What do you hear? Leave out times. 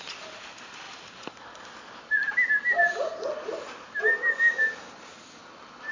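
Bulldog puppies whimpering and yipping in short clusters.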